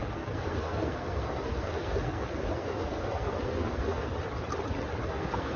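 Shallow stream's current rushing steadily over a riffle.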